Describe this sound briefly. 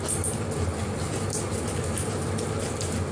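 Eating with the hands: rotis being torn and curry mixed on plates, with many small soft clicks and smacks of fingers and chewing. Under it runs a steady background hum.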